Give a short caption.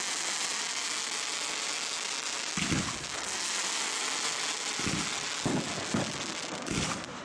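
Aerial fireworks display: shells bursting loudly one after another, each bang trailing off in a long echo.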